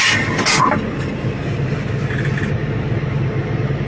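A brief burst of rustling and crackling in the first second, as an elephant's trunk pulls at dry grass and palm fronds, then a steady low mechanical hum.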